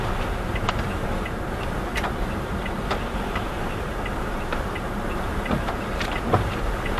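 A car's turn-signal indicator ticking steadily, about two and a half ticks a second, heard inside the cabin over the steady hum of the car and the rain. A few irregular sharper taps fall among the ticks, the loudest near the end.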